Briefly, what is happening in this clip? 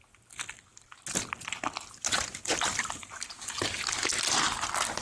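Nylon keepnet mesh rustling and crinkling as a hand rummages in the net to lift out a fish.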